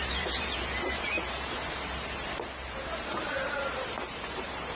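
Scattered light knocks and clicks, about six of them, the sharpest about two and a half seconds in. They sit over a steady faint outdoor hiss and low hum, with a few brief high chirps.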